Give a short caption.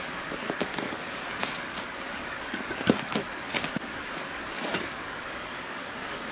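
Handling noise from a yogurt tub being turned over onto a plate and squeezed and peeled away from a steamed cake: scattered light clicks, taps and scrapes of the tub against the plate and hands.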